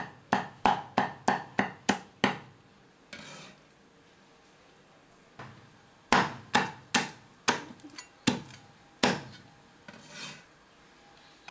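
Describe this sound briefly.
Heavy Chinese cleaver chopping a poached chicken into pieces on a thick round wooden chopping block.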